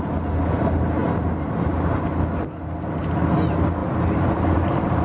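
Passenger launch's engine running with a steady low drone as the boat moves along the river, dipping briefly about two and a half seconds in.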